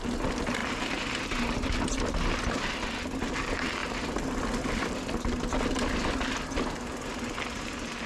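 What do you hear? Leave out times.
Mountain bike being ridden over a dirt forest trail: steady tyre and wind noise with frequent sharp rattles and knocks from the bike over roots and bumps, and a low steady hum underneath.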